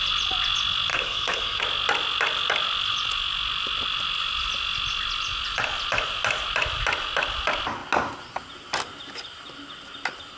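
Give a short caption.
Wooden mallet striking a wood chisel in quick runs of sharp blows, chopping out a mortise in a hardwood timber rail. A steady high-pitched background drone runs underneath.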